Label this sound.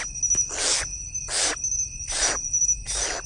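owl chick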